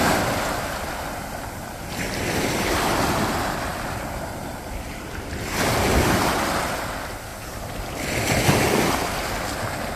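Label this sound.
sea waves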